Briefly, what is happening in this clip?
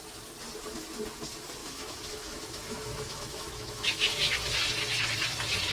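Water spraying from a homemade PVC-pipe ring shower head, a steady hiss and patter of jets hitting a plastic sheet and a wall.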